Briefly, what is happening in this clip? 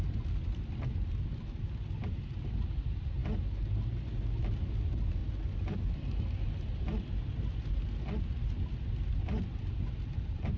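Steady low road and engine rumble heard inside a moving car, with raindrops ticking irregularly on the windshield and roof in heavy rain.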